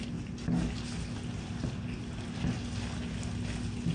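Gloved hands squishing and kneading raw ground chicken and chicken pieces in a large pan: wet squelching, with a few soft thumps, the loudest about a second in.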